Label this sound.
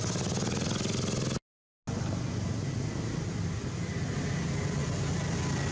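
engine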